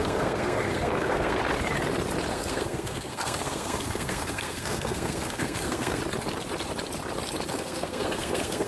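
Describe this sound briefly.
Sledge runners scraping and hissing steadily over a packed-snow road, with wind rushing on the microphone.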